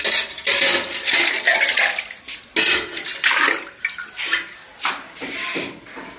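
Irregular rustling and scraping bursts, with the clatter of a steel milk can's lid and wire handle as the can is picked up and handled.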